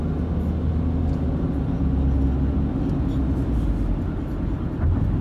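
Road and engine noise inside a moving car's cabin: a steady low rumble, with two short thumps near the end.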